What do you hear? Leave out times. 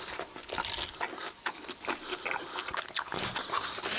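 A person chewing a mouthful of KFC Extra Crispy fried chicken: the crisp breading crunches in many small, irregular crackles.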